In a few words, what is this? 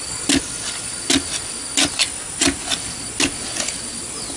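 digging tool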